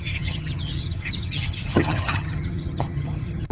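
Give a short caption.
Wind rumbling on the microphone, with birds chirping faintly in the background and a few light taps.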